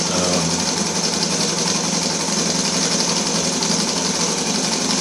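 Brass model Stirling-engine helicopter running steadily: a rapid, even mechanical clatter from its piston, linkage and pulleys driving the spinning rotor.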